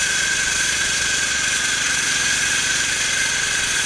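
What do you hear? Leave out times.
A 24 hp Kohler V-twin lawn mower engine runs steadily under load, driving a homemade band sawmill as its blade cuts through dry locust.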